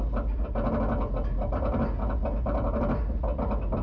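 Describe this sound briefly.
Arrow Dynamics steel roller coaster train climbing a chain lift hill: the lift chain rumbles and clanks steadily under a running series of clicks from the anti-rollback ratchet.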